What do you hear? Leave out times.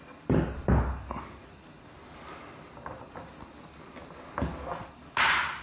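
Three-strand rope being hand-spliced: the strands rustle and crackle as they are tucked and pulled tight, with several sharp knocks on the wooden tabletop.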